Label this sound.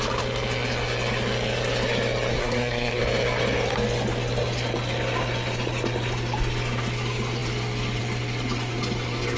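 aquarium pump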